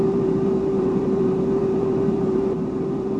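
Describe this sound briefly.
Cosori air fryer running at 380°F: a steady fan whir with a constant hum tone.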